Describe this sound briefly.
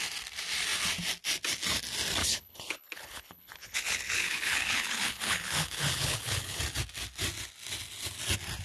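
Fingertips scratching and rubbing a broken piece of drywall, a dry, crackly scraping on its paper face and crumbling gypsum edge.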